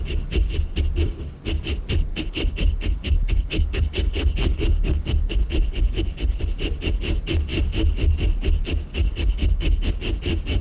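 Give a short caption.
A fluffy fuzzy cover rubbed and pressed directly over the grille of a Rode NT-USB Mini microphone, giving rapid, close, muffled brushing strokes with a deep rumble.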